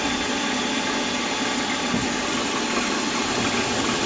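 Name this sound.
milling machine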